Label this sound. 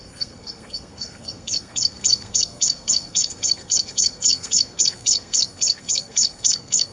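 bird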